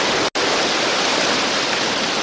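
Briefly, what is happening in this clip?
Rushing whitewater of a mountain river rapid: a steady, even rush of water, broken by a few momentary dropouts where the recording cuts.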